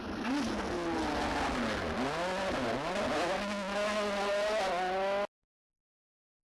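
Rally car engine at high revs, its pitch falling and rising again several times as it brakes, shifts gears and accelerates through the stage. It is loud, then cuts off suddenly about five seconds in.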